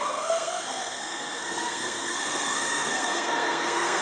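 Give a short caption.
Meitetsu 2200-series electric train running past the platform.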